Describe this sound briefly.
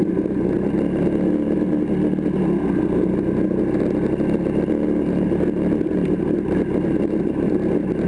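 Benelli TNT 125 motorcycle's single-cylinder engine running at fairly steady revs as the bike rides along, heard close up from the bike itself.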